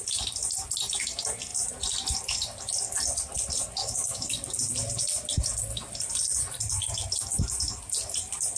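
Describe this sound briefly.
Garlic frying in hot oil in a wok.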